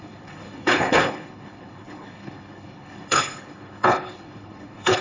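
Bowls, a ladle and spoons being set down on a dining table: a double clatter about a second in, then three sharp separate clinks of crockery and cutlery.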